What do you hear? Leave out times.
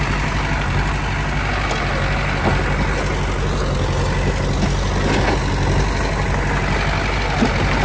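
Komatsu D20P bulldozer's diesel engine running steadily.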